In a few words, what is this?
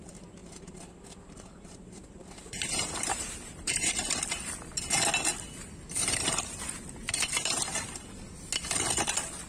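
raking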